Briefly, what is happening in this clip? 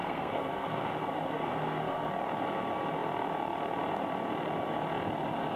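MD 520N NOTAR helicopter running steadily on the ground, main rotor turning, with a steady turbine whine over the rotor noise.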